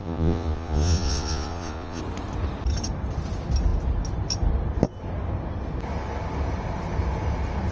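Steady low rumble of a moving PKP Intercity dining car running on the rails, heard inside the carriage. During the first half, light clicks and rustles of a coffee cup, saucer and sugar sachets being handled on the table.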